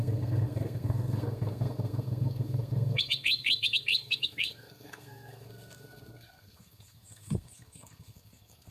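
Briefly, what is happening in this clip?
Ruby-throated bulbul (kutilang emas) calling.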